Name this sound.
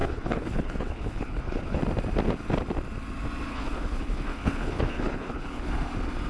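motorcycle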